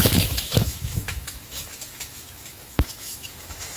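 Persimmon tree leaves rustling and crackling close to the microphone for the first second and a half, then dying away, with one sharp click about three seconds in.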